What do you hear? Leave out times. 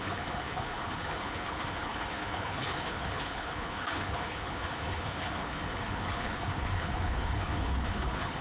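Steady rushing of a coal forge's air blower feeding the fire.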